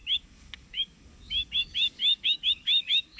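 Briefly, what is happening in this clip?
White-rumped shama singing: sharp whistled notes building into a fast run of about a dozen quickly repeated notes.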